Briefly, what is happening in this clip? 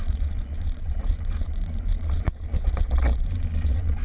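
ATV engine running under way, mostly a low rumble.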